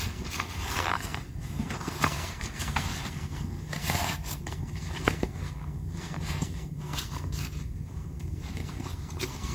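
Rustling, scraping and scattered small clicks of boot-foot chest waders being pulled up over the legs, over a steady low rumble.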